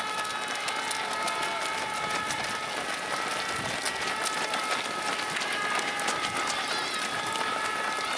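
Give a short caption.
Footsteps of many runners slapping on wet asphalt as a big pack passes, with indistinct voices mixed in. A steady high tone runs underneath throughout.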